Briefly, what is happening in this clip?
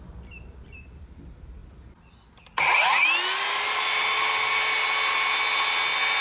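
Scattered light scrapes and taps as a wooden trim piece is handled against weatherboard and marked with a pencil.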